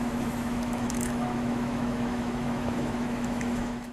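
A steady low hum on one constant pitch over an even hiss of room noise, with a few faint clicks about a second in.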